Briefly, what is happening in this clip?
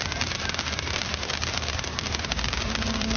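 Stage fireworks.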